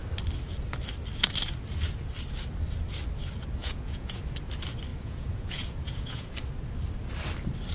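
Narrow metal hand trowel stabbing and scraping into garden soil: a run of short, irregular gritty scrapes and clicks.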